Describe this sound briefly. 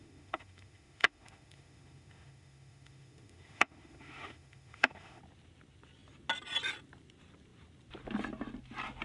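Kitchen knife chopping an onion on a wooden cutting board: irregular sharp knocks of the blade on the wood, with stretches where the blade scrapes across the board.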